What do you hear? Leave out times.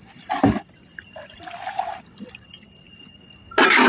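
Wooden paddle stirring boiled water spinach (kangkong) in a large metal wok, giving a few wet swishes and scrapes.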